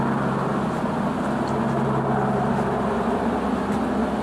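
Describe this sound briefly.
A steady mechanical drone with a constant low hum.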